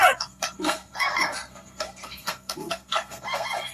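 Indian ringneck parakeet's beak clicking and scraping as it nibbles at a person's fingernails, a rapid irregular series of small ticks, with a quick falling chirp at the start and a few short soft bird chirps in between.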